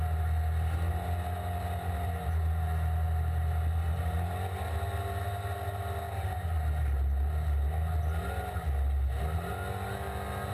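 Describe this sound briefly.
Side-by-side UTV engine running over sand dunes, heard from the driver's seat, its pitch rising and falling as it revs.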